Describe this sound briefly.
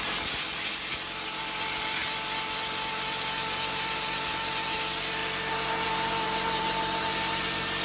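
Pressure washer running.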